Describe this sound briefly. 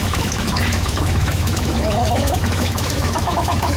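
Water jetting from a hose pipe into a shallow cement tank.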